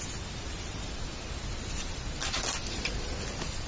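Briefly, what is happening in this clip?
Light, sharp clicks and taps from small craft pieces being handled.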